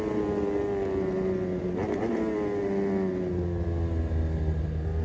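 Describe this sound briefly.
BMW 1200 motorcycle engine under way.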